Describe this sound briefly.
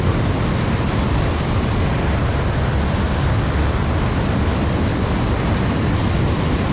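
Steady rush of wind and engine-propeller noise from a Cessna 172 Skyhawk II in flight on final approach, heard from a camera outside the cabin. The level holds even throughout with no power change.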